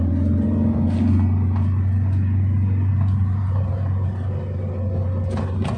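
Car cabin noise while driving: a steady low rumble of engine and tyres on the road, fading somewhat near the end.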